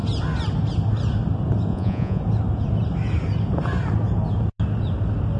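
Birds calling, mostly crows cawing: a run of quick falling calls in the first second or so and another call near four seconds, over a steady low rumble. The sound drops out for an instant just before the five-second mark.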